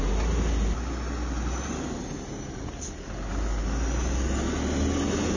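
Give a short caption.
Heavy diesel construction machinery running, its engine rising and falling with load.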